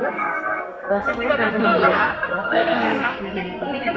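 Group of young students talking over one another: overlapping chatter.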